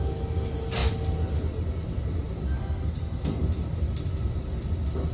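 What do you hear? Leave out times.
Electric commuter train running along the line, heard from inside the train: a steady low rumble of wheels on rails.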